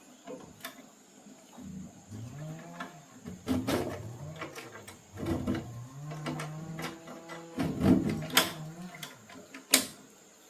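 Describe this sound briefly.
Clanks and creaking metal groans from an old sheet-metal banana chopper as its hopper cover is worked loose and turned open by hand.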